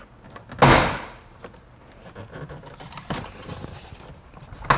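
Plastic retaining clips of a MINI Cooper door trim panel being pried free by hand: one loud snap about a second in, faint clicks and creaks, then another sharp click near the end. These are tight clips that resist before letting go.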